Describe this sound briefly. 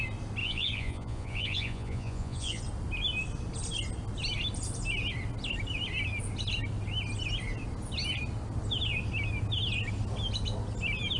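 Many birds chirping and twittering at once in a dense, unbroken evening chorus, over a steady low hum.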